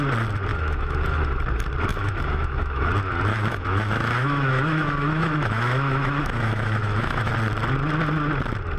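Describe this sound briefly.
Dirt bike engine at full racing load, heard close up from the rear fender, revving up and falling back again and again as the rider accelerates and shifts across rough ground.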